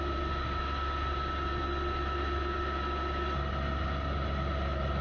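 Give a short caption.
John Deere 2025R compact tractor's three-cylinder diesel running steadily under load, powering its front-mounted 54-inch two-stage snow thrower through light snow. A steady high whine rides over the engine's low hum.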